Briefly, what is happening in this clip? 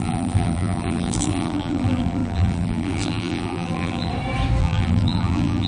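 Sharp clicks of a laptop's pointer button, four or so spread across the stretch, some heard as quick double clicks, over a steady low rumble.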